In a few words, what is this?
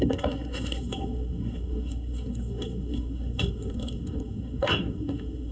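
ceramic tile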